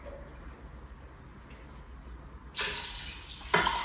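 Stock being poured from a cup into a hot multi-cooker pot, with a short splash about three seconds in and another pour near the end, over a faint steady low hum.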